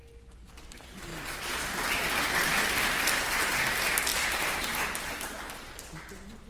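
Audience applause after a saxophone quartet's held final note dies away: the clapping swells about half a second in, holds, then thins out and fades near the end.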